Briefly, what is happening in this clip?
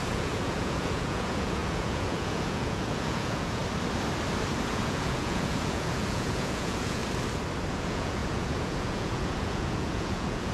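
Ocean surf breaking and washing over the rocks of a boulder jetty: a steady, unbroken rush of white water, mixed with wind on the microphone.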